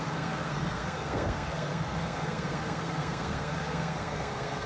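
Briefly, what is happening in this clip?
Kubota tractor's diesel engine running steadily as it drives through a flooded rice paddy, an even drone that does not rise or fall.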